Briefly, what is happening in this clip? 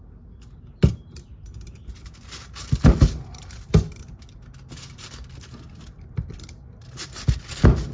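Torx bit and hand driver working the bolts loose on a two-stage oil pump: scattered sharp metal clicks and clinks.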